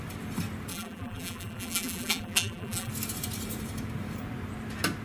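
Metal engine oil dipstick being wiped and slid back into and out of its tube to check the oil level, giving light metallic clicks and scrapes: a cluster about two to three seconds in and one more near the end. A steady low hum runs underneath.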